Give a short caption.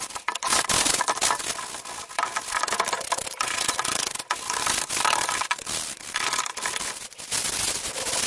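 Rusty cast-iron meat grinder body being scrubbed by hand in soapy water, a steady run of rapid scratchy rubbing strokes. A few sharp knocks come before the scrubbing starts.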